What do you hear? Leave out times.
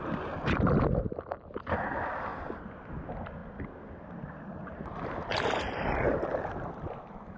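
Seawater splashing and sloshing around a waterproof action camera held in the surf, with wind buffeting the microphone.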